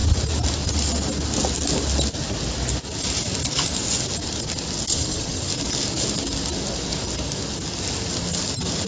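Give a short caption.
Minced-meat kebabs sizzling on a charcoal grill, a steady fine hiss with a few sharp clicks and pops.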